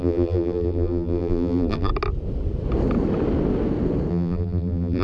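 Wind rushing over an action camera's microphone in flight under a paraglider: a steady low rush, with a few faint clicks about one and a half seconds in and again near the end.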